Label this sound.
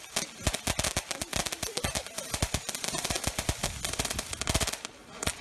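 firework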